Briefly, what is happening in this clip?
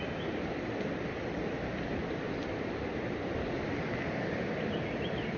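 Steady, unbroken rush of flowing forest water, with a few faint short high chirps over it.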